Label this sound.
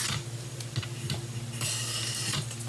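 knife sharpener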